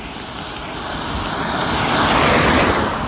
Sound effects > Vehicles
Car driving 6
car, tampere, engine, drive